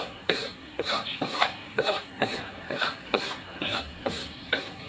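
Metal spatula scraping and knocking against a steel kadhai as thick ground-turmeric paste is stirred in hot linseed oil, about two strokes a second.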